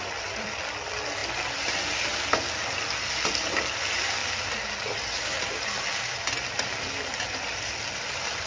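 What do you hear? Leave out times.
Marinated squid frying in hot oil in a steel pan, stirred with a metal slotted spoon: a steady sizzle with scattered pops and crackles, as squid is prone to spattering in the oil.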